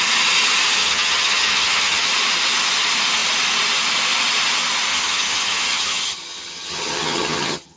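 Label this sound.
steam locomotive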